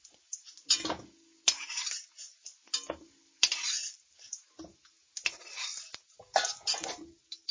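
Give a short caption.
A metal spoon scraping and clinking against a metal kadai as fried potato wedges are scooped out of the oil and into a steel bowl.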